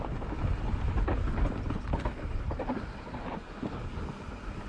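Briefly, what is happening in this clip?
Mountain bike rattling over a rough, rocky trail at speed: tyre noise and clatter from the bike, with wind buffeting the microphone.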